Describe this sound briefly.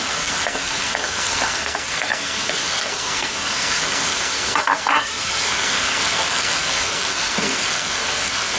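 String beans, carrots and eggplant sizzling in a frying pan while a wooden spatula stirs and scrapes them.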